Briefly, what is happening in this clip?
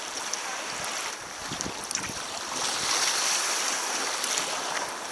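Water lapping and slapping against a sea kayak's hull as it is paddled, with irregular small splashes.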